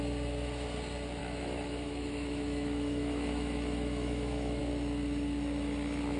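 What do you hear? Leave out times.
Electric 700-size RC helicopter (Agile 7.2 with a Pyro 750-45 motor) hovering.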